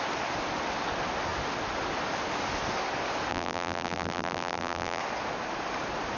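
Steady rush of rough sea surf breaking on rocks, mixed with strong wind buffeting the microphone in gusts.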